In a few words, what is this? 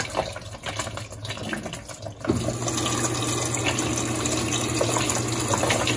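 washing machine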